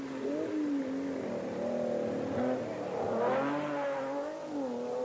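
A 1970s rally car's engine at high revs on a gravel stage, the pitch wavering with the throttle and rising to its loudest as the car passes close about three seconds in.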